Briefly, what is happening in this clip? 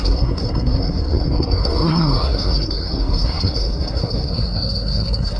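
A steady high-pitched whine over a low rush of wind and small waves at a rocky shoreline.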